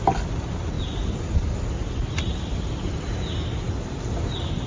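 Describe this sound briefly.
Chef's knife slicing button mushrooms on a wooden cutting board: irregular sharp taps of the blade meeting the board.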